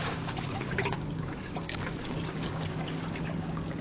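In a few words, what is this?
boat engine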